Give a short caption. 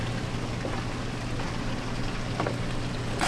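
Running water, steady and rain-like, with a low steady hum and a few short splashes.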